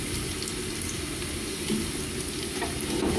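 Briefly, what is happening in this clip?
Green onion and a serrano chile sizzling steadily in a little lard in a frying pan.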